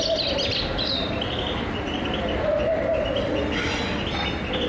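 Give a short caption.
Eurasian siskin singing.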